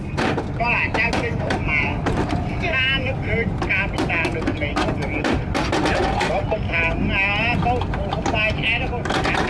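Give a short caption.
Scattered sharp plastic clicks and knocks as a laser printer's casing panels are handled and unclipped during disassembly.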